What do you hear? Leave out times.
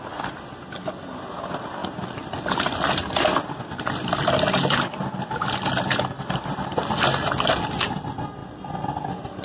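Hands swishing and squeezing gritty wet cement in a tub of water. Crumbled cement pieces drop in, with several sharp crunchy snaps and splashes.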